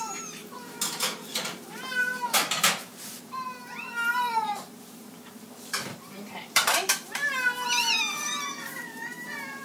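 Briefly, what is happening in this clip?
Hungry cats meowing over and over at feeding time, their calls rising and falling and sometimes overlapping, with a few sharp clatters of dishes among them. A steady low hum runs underneath.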